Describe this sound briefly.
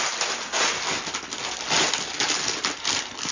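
A clear plastic bag of small plastic parts being handled: crinkling with the pieces clicking and rattling inside.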